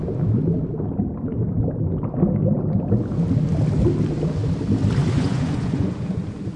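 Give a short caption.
Ocean water rushing and washing like surf, with a steady low rumble.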